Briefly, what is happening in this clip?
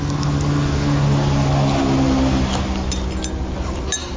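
A motor vehicle passing by.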